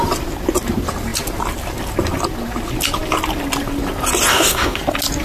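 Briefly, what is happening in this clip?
Close-up chewing of a mouthful of rice eaten by hand.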